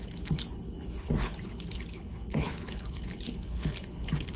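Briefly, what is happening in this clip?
Wooden spoon stirring raw chopped chicken through thick, wet curry paste in a frying pan: squelching, with about eight irregular knocks of the spoon against the pan.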